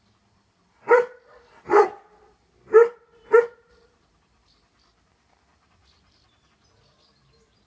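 Dog barking four times in quick succession, the barks under a second apart.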